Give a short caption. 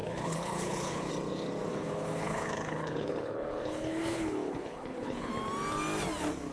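A string of cars passing one after another at speed, their engine notes climbing and falling as each goes by, with a rush of tyre and wind noise at each pass.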